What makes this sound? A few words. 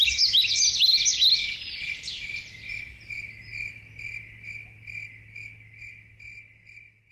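chirping wildlife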